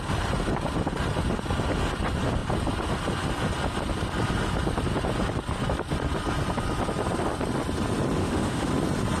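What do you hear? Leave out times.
Motorcycle riding along at a steady speed: its engine note mixed with heavy wind rumble on the microphone, even and unbroken.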